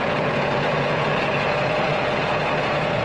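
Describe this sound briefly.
Heavy diesel engine idling steadily under a broad mechanical noise.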